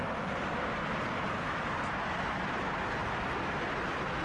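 Steady jet noise from an Airbus A380's four Rolls-Royce Trent 900 turbofans at takeoff thrust as the airliner climbs out after takeoff.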